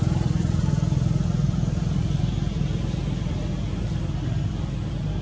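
A motor vehicle engine running steadily nearby, a low rumble with a hiss over it that eases slightly toward the end.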